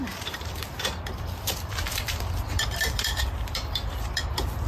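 Light, irregular metallic clicks and clinks of car hand tools (jack and wrench) being handled, over a steady low rumble.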